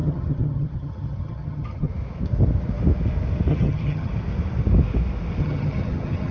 Soundscapes > Urban
Wind and Bells on a Greek Island
Greek Island Wind and Bells- Tinos